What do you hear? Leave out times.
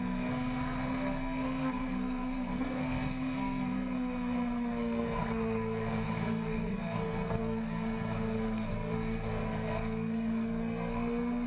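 Sport motorcycle engine heard from the rider's own bike, running at road speed with wind rush over the microphone.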